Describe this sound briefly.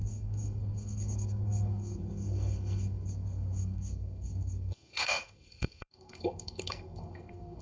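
Hands working with paper in paper-doll crafting.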